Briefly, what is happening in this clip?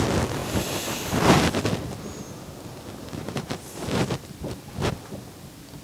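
Flat brush dragging acrylic paint across canvas: faint scratchy strokes.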